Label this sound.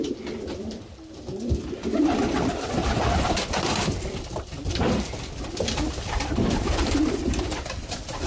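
pigeon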